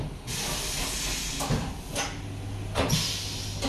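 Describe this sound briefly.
Haas UMC500 five-axis machining centre running a dry cycle with no cutting.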